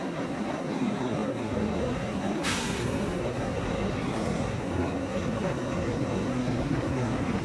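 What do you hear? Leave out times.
Northern class 170 Turbostar diesel multiple unit pulling away.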